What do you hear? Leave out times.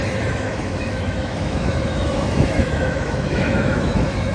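Double-stack intermodal freight train's well cars rolling past close by: a steady rumble and clatter of steel wheels on rail, with a constant whine and high wheel squeals that slide in pitch.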